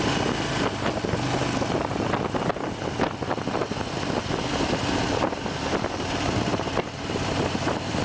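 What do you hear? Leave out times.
2008 Harley-Davidson Fat Bob's V-twin engine running steadily on the move, mixed with heavy wind rush over the windshield and microphone.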